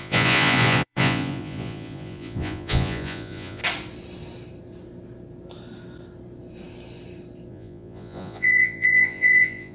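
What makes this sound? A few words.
appliance beep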